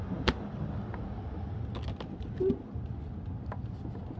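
Slick, oversized oracle cards being shuffled by hand: scattered light clicks and taps, with one sharper snap about half a second in.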